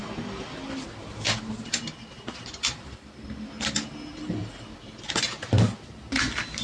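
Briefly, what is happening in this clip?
Scattered light taps and clicks of small objects being handled on a tabletop: cardboard matchboxes and an aluminium drink can being picked up, pressed together and set down.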